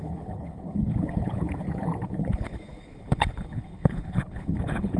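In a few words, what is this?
scuba bubbles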